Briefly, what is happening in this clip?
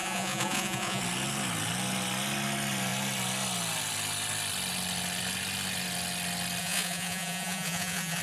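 Home-built mud truck's engine running hard at high, steady revs as it churns through a mud pit.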